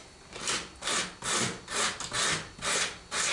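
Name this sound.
rasping tool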